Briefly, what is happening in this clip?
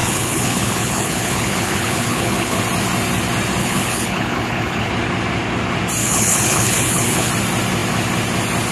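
Compressed-air paint spray gun hissing in three long bursts with short breaks as paint is sprayed onto a truck's steel body panels.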